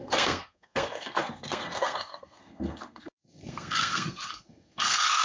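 Handling noise as a keyboard's sheet-metal backing plate and plastic case are fitted together: irregular scrapes, knocks and clicks, with a louder rattle near the end.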